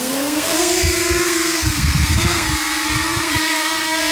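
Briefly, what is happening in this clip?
Small quadcopter drone's propellers spinning up for take-off, a rising whine that settles into a steady buzz.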